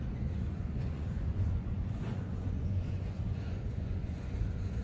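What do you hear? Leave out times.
Canadian National double-stack intermodal freight train, container well cars rolling steadily past: a continuous low rumble of steel wheels on rail, broken by a few sharp clanks.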